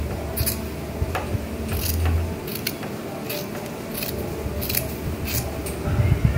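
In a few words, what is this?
scissors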